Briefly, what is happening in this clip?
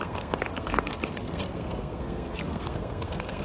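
Long-haired grey cat biting and chewing at fingers held to its mouth.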